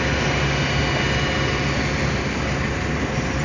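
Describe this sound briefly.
Ford E-350 Super Duty cube truck's engine idling steadily.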